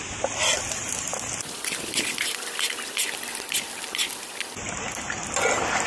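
Hot mustard oil sizzling and crackling in a flat frying pan under shallow-fried besan-coated leaf rolls, with short sharp pops and spatula clicks as the pieces are lifted out.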